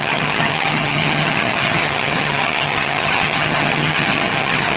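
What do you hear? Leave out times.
Steady rush of a shallow mountain creek tumbling over boulders in small whitewater cascades.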